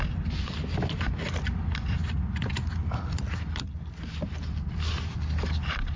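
Hands refitting plastic hoses and connectors on a diesel engine: a string of small clicks and knocks, the sharpest about three and a half and four seconds in, over a steady low hum.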